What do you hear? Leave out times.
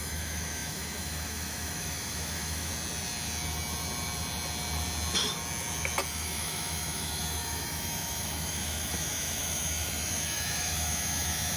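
Reach-in freezer's electrical contactor buzzing with a steady, low mains hum, with a few light clicks of handling. The buzz is the sign of a failing contactor that needs replacing.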